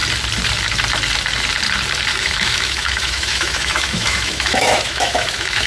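Batter-fried shrimp sizzling and crackling steadily in hot oil in a wok, with a couple of louder knocks near the end.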